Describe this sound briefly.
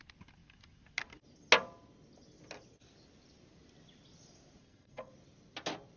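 Clunks and clicks of a portable butane camp stove and a steel pot being handled and set down on a metal tray.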